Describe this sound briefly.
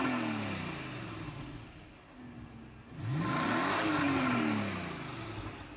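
Audi S6 Avant's 4.2-litre V8 revved from idle through its exhaust.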